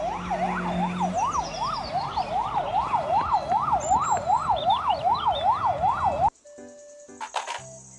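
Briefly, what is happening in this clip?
Police car siren in a fast yelp.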